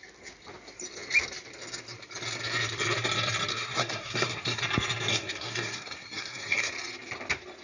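Samsung top-load washing machine running its rapid spin cycle with its drain now clear: a steady motor hum with rattling and clicks, louder for a few seconds in the middle.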